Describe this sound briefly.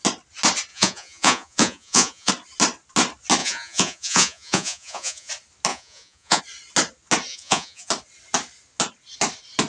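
Boxing reflex ball on a headband elastic being punched over and over with bare fists.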